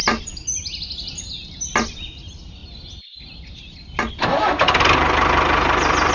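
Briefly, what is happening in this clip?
Birds chirp and there are two short clicks.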